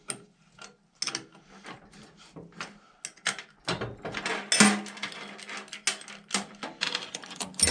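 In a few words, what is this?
saw chain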